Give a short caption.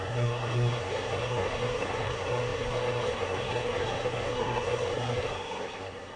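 KitchenAid stand mixer's motor running steadily at medium speed, beating dough with the paddle attachment.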